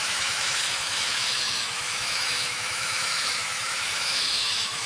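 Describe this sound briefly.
Electric angle grinder with an abrasive sanding disc running against wood: a steady motor whine under a loud, continuous hiss as the disc grinds and sands the wooden piece into shape.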